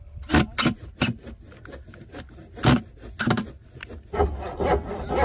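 A few short, sharp scrapes and knocks on plastic. About four seconds in, a saw starts cutting through a plastic drum in even sawing strokes, about three a second.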